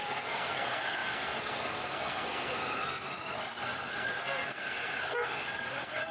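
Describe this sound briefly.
A motorcade of cars and police escort motorcycles driving past with a steady traffic noise.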